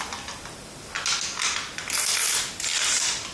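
Plastic clicking and clattering from a homemade Fischertechnik pinball machine being played, as its flippers are worked and the ball knocks about. The clicks come in several short bursts from about a second in.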